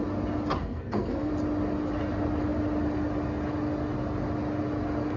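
Engine running steadily with a steady whine over a low rumble, and two sharp knocks about half a second in.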